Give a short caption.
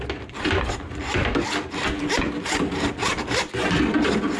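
Steel cable of a drum drain auger being worked by hand through the drum opening, scraping in quick repeated strokes while clearing a grease-clogged kitchen drain line.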